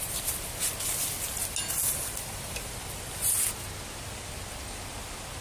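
Footsteps crunching on leaf litter and twigs and brushing through bushes, with scattered small snaps and crackles over a low, steady rumble.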